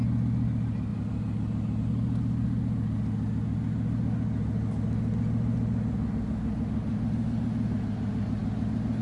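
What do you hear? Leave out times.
Bugatti Veyron 16.4's quad-turbo W16 engine running at low speed while the car creeps along. The note is steady.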